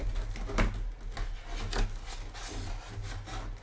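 Cardboard box being opened by hand: irregular rubbing, scraping and crinkling of the cardboard lid and flaps, with a few sharper taps.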